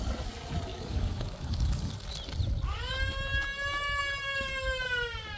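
A cat gives one long meow, about three seconds long, starting about halfway through, with a slight rise in pitch at the start and a fall at the end.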